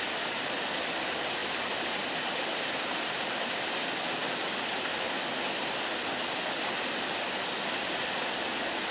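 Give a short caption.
Water from a man-made rock waterfall falling steadily over several ledges into a shallow pool: a constant, even rush of splashing water.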